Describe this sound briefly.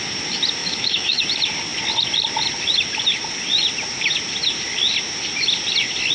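Dry-bush ambience: many small birds chirping over a steady high insect drone.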